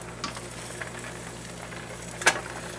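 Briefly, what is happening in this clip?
Beaten egg sizzling faintly in a hot nonstick frying pan, with a few light taps from the pan and spatula being handled.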